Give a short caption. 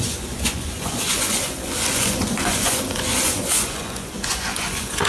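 A moulded block of dried, dyed baking soda being crushed and crumbled by hand: steady soft crunching and powdery crumbling, with several sharper crunches as chunks break apart.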